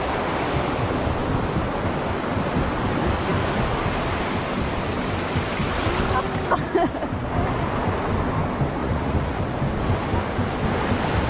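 Small waves washing up the wet sand and swirling back at the waterline, with wind buffeting the microphone.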